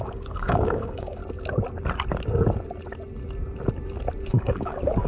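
Underwater audio: muffled gurgling water and irregular knocks and clicks, some sharp, the loudest about four and a half seconds in.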